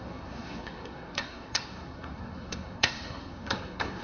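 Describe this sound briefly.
Plastic push-type bumper retainer clips being pried and popped out of the radiator support with a clip tool: a handful of sharp, irregular plastic clicks and snaps.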